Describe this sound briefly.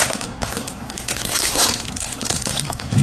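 Foil wrapper of a Panini Prizm trading-card pack crinkling and crackling as it is torn and peeled open by hand, in a quick run of irregular crinkles.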